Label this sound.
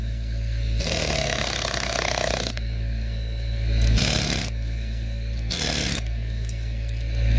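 air hammer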